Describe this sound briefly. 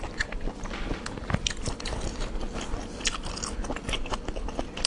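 Close-miked eating of sea snails in spicy sauce: sucking the meat out of the shells and chewing, with many short sharp mouth clicks throughout.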